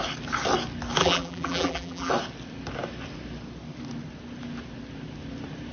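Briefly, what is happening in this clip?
Fork stirring wet dough into flour in a ceramic mixing bowl.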